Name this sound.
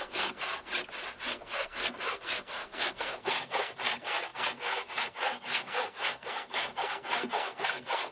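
handsaw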